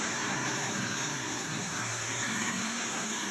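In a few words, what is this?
angle grinder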